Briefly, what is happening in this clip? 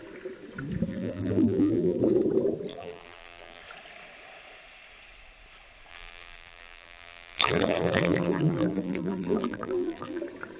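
Scuba divers' exhaled bubbles from their regulators, heard underwater: an uneven low bubbling rush that swells and fades with each breath.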